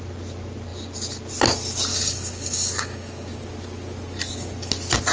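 A small folded paper zine being handled and turned over: faint paper rustles, with a sharp tap about one and a half seconds in and another near the end as its cover is opened.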